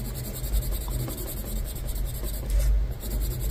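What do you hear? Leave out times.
Coloured pencil rubbing softly on paper as an area is shaded in with another layer of blue, a faint, steady scratching with small ticks.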